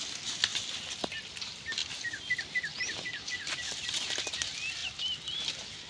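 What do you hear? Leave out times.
Scattered crunches and snaps of steps on dry leaf litter and twigs as water buffalo walk along a path. A bird calls over it.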